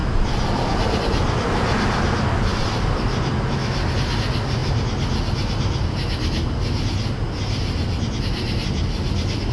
Soundscapes > Urban
AMBSubn-Summer Neighborhood at Night, crickets, trains, passing traffic, Gampa and Gandy's Porch QCF Tarrant City Alabama
Front Porch of my Gampa and Gandy's house in Tarrant City, Alabama on a hot summer night. Crickets, passing traffic.
Crickets, neighborhood, Night, Summer, Traffic